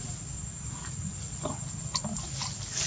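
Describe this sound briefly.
Small scattered clicks and snaps.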